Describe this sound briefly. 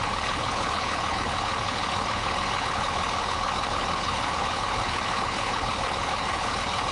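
Scania coach's rear-mounted diesel engine idling steadily with the engine hatch open, with a steady whine over its running.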